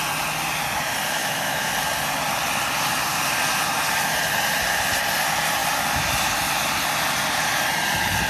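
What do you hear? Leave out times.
Large radio-controlled scale BK 117 model helicopter hovering low.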